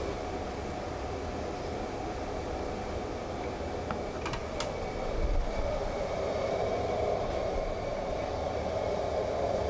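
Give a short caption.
A starch-coated mullet fillet deep-frying in a wok of hot oil: a steady sizzle over the constant roar of a commercial kitchen stove.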